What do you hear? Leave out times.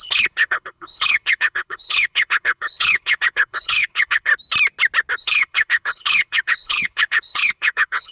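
Grey francolin (teetar) giving its loud, ringing territorial call.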